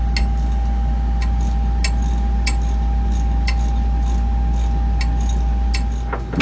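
Scattered light metallic clicks and taps from hands working on the pump fittings in the engine bay, about one or two a second and irregular, over a steady low hum and a faint steady tone. A louder clatter comes near the end.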